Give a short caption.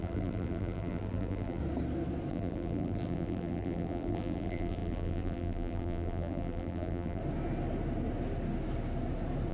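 Bus engine and road rumble heard from inside a moving double-decker bus.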